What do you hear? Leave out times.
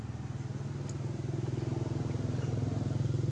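A motor vehicle engine passing by.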